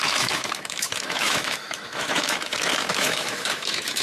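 Clear plastic bag of model-kit parts being opened and handled, crinkling in a series of short rustles.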